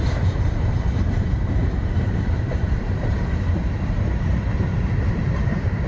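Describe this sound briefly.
Norfolk Southern covered hopper cars rolling past close by: a steady rumble of steel wheels on rail, with clicks and clacks at rail joints. A faint, steady high tone sits over it.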